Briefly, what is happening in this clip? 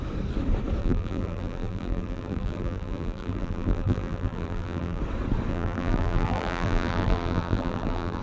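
Steady wind rushing over the microphone of a bicycle riding along a road.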